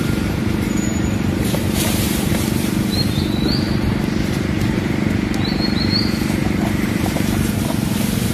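Steady low hum with a bird's short paired chirps twice, about three and five and a half seconds in, and a few faint plastic clicks as a young macaque bites at a plastic bottle cap.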